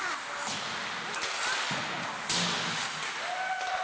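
Steady scrape and hiss of skates on ice with scattered clicks of sticks and pucks, and one loud, sharp crack of a hockey puck being shot about two and a half seconds in.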